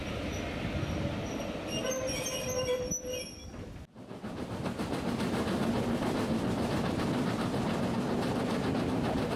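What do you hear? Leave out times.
A train is running with a steady rumble and rail clatter.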